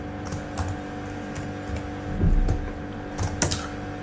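Computer keyboard being typed on: faint, scattered keystroke clicks a few at a time with short pauses between them, over a faint steady hum.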